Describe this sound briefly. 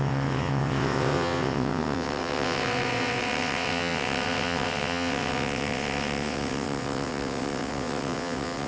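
Techone Air Titan RC plane's electric motor and propeller, heard through the camera on the airframe.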